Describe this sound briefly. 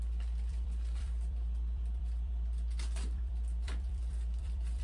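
Clear plastic bags crinkling and rustling in irregular bursts as foam model-airplane parts are handled and unwrapped, over a steady low hum.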